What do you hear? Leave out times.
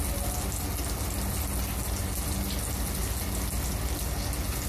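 Daing na bangus (split dried milkfish) frying in oil in a pan: a steady sizzle with fine crackles and spatters.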